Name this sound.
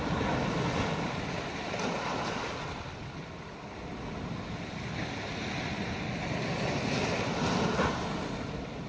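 ocean waves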